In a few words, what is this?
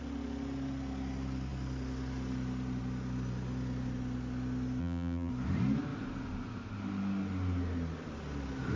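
car engine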